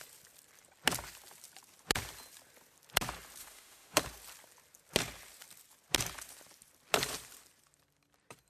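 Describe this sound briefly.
Cold Steel Viking Battle Axe chopping into a log: a couple of strikes early.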